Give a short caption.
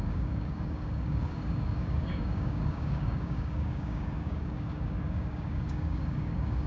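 Cabin noise of a VR Pendolino Sm3 train running at speed: a steady low rumble of the wheels on the track with a faint steady hum.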